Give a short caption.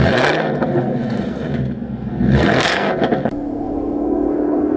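Shelby Mustang Super Snake's supercharged V8 running through its quad exhaust.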